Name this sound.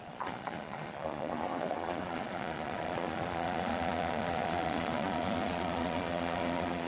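diesel train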